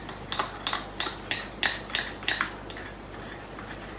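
A run of small sharp plastic clicks, about three a second, from small plastic pieces being handled and snapped in the fingers; they stop a little before three seconds in.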